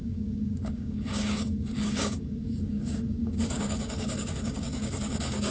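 An inkless 'eternal pencil' scratching on sketch paper. It makes a few short strokes, then more continuous drawing from a little past halfway.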